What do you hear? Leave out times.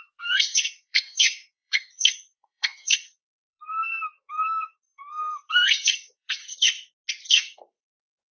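Baby macaque crying in distress: runs of four or five short, arched, high whimpering calls alternate over and over with longer, harsher high-pitched screams.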